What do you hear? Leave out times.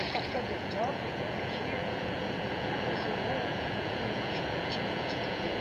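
Steady wind noise on the microphone, with faint distant voices under it.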